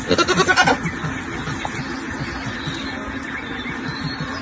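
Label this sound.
goat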